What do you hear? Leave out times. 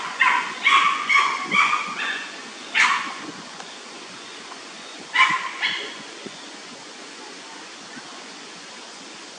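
An animal calling.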